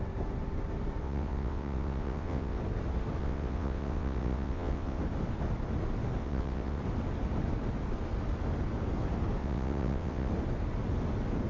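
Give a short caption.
Wind rushing over a helmet microphone at highway speed on a Kawasaki Z900, with the bike's inline-four engine humming underneath.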